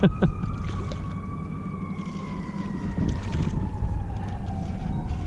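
A distant siren wailing, its pitch slowly falling and then starting to rise again near the end, over a low steady drone. A hooked fish splashes at the water's surface about three seconds in, and two short sharp sweeping sounds come just after the start.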